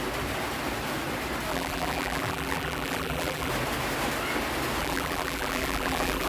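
Rain falling steadily, a loud, even hiss with no breaks.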